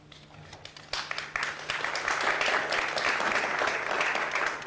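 Audience applause: scattered claps that swell into full applause about a second in, then begin to fade near the end.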